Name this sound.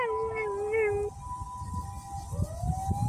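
dog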